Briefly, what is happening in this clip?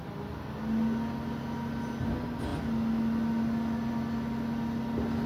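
McNeilus rear-loader garbage truck running a packing cycle.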